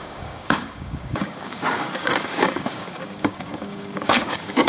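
A single sharp click a little under a second in, then cardboard flaps scraping, rubbing and flexing in short irregular strokes as a cardboard smoker box is opened by hand.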